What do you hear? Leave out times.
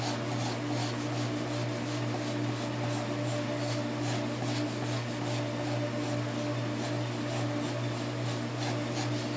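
Pencil scratching on paper in quick, light, repeated sketching strokes. A steady low hum runs underneath.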